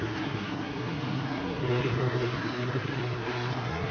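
IMCA Sport Modified dirt-track race cars running at speed around the oval, their engines a steady drone.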